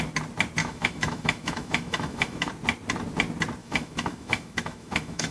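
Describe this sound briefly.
Soda-can gamma Stirling engine running, its crank and linkage ticking rapidly and evenly.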